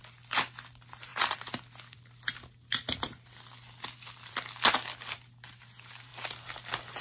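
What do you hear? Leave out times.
Plastic packaging crinkling and crackling as it is handled, with irregular sharp crackles, over a steady low hum.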